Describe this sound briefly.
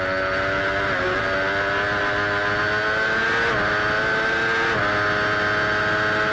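Sport motorcycle engine running at high revs, recorded from the bike itself while lapping a race track.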